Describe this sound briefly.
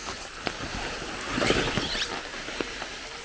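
Creek water overflowing in a faint steady rush across a plastic-sheet spillway.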